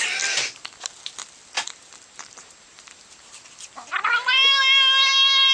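A cat meowing: a brief call at the start, then about three and a half seconds in one long, drawn-out meow held at a steady pitch for nearly two seconds.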